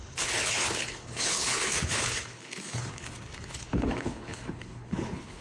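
Tissue paper crinkling and rustling as it is folded over sneakers in a cardboard shoebox, then two sharp knocks as the shoebox lid is put on.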